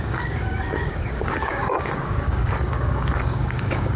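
Footsteps on a dirt and gravel road while walking: scattered short crunches, one louder about two seconds in, over a steady low rumble.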